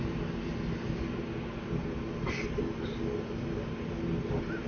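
ATR 42 turboprop engines and propellers running at low power with a steady drone, heard from inside the cabin as the aircraft taxis.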